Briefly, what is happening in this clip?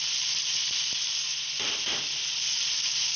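Chicken and raw shrimp sizzling as they fry in a metal pot, a steady hiss. A wooden spatula scrapes and knocks against the pot as the mix is stirred, and the sizzle dips briefly a couple of times.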